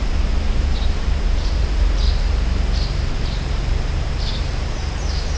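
Creekside ambience: short high bird chirps every second or so, coming quicker near the end, over a steady high insect drone, with a low rumble underneath.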